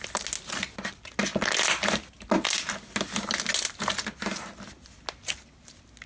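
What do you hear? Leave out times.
Foam chunk slime, a white glue slime with foam pieces mixed in, squeezed, stretched and folded by hand.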